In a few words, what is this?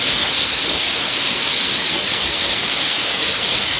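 waterfall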